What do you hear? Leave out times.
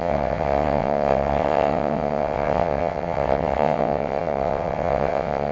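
Lada Niva's engine revving and labouring in deep mud, its pitch rising and falling, under a steady rushing noise of wheels churning mud.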